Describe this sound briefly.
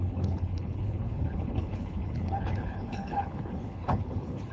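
Narrow-gauge train hauled by a Hunslet 50hp 0-4-0 diesel locomotive running along the track. There is a steady low rumble with irregular wheel clicks and knocks over the rails, and a thin squeal that comes and goes.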